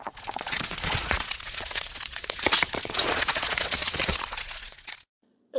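Dense crackling and crunching made up of many small cracks, running for about five seconds and then cutting off suddenly.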